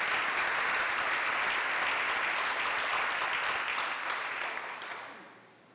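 Audience applauding: dense, even clapping that dies away about five and a half seconds in.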